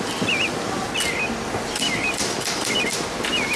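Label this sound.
typewriter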